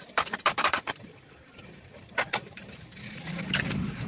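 A large kitchen knife chopping through a fish head onto a wooden board: a quick run of sharp knocks in the first second, a single knock about halfway and two more near the end. A low rumble swells up under the last knocks.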